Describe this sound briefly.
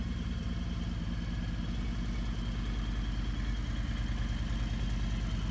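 Harley-Davidson Road Glide Special's V-twin engine idling steadily through Vance & Hines slip-on mufflers.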